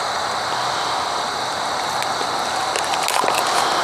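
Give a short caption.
Paper sky lantern held by hand as it fills with hot air: a faint steady hiss.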